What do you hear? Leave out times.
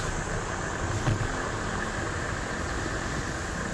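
Steady rolling noise of riding a Kuickwheel S1-C Pro electric kick scooter along a road, with a few short louder bumps along the way.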